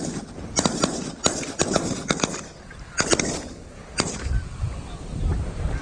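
A volley of about a dozen shotgun shots from several goose hunters firing at Canada geese over the decoys. The sharp reports come in quick succession, some in pairs, and end about four seconds in.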